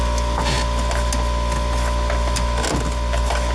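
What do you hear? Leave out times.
A steady low motor hum.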